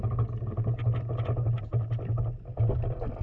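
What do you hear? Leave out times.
Underwater sound on a reef.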